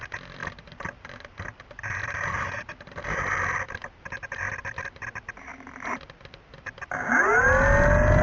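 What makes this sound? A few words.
electric motor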